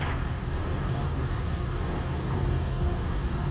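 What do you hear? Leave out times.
Steady low rumble of a ship's machinery on deck, mixed with wind noise.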